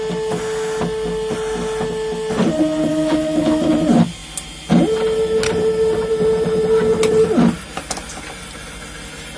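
Stepper motors of a DIY CNC laser cutter whining as they drive the laser head along its cutting path, the tone jumping to a new pitch with each change of move and breaking off briefly about four seconds in. The motors stop near eight seconds in, leaving a fainter steady hum.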